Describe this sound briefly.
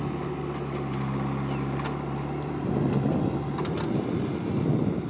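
JCB 3DX backhoe loader's diesel engine running steadily as it works the backhoe arm, digging and loading soil.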